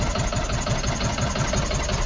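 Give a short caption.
Outrigger boat's engine running steadily while under way, an even, unbroken drone.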